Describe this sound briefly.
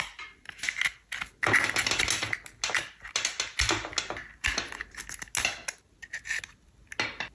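A USB-C hub and its cables being handled: plugs clicking into and out of its ports, plastic and metal tapping and rubbing in quick irregular clicks.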